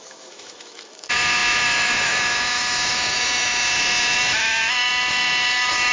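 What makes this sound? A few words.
tractor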